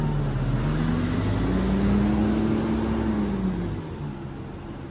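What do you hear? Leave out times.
City bus engine accelerating.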